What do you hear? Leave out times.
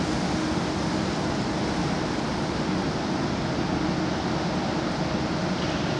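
Steady noise of a bunch of track bikes circling a velodrome's wooden boards in the big hall.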